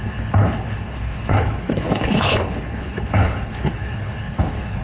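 Kitchen clatter: about seven sharp knocks and clinks spread over several seconds, the loudest one near the middle with a brief ring. Seasoning bottles are being handled, shaken over a metal bowl and set down on a stainless-steel counter.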